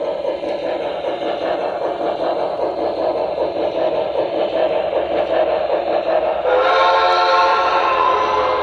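Onboard sound system of a Broadway Limited Paragon 2 HO scale Pennsylvania Railroad 2-10-0 Decapod model steam locomotive, playing steady steam exhaust chuffing through its small speaker. About six and a half seconds in, a long multi-tone steam whistle blows for over two seconds, then starts again at the very end.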